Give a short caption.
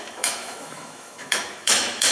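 Hammer striking locking pliers clamped onto a cotter pin in a tank's track tension adjuster, to work the pin out. Sharp metallic clinks with a short ring: a couple of spaced taps.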